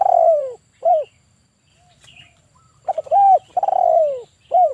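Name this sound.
dove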